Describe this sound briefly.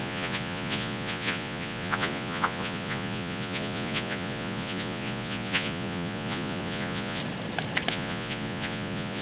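House fire burning through its timber roof and gable, with frequent irregular sharp crackles and pops over a steady rushing noise.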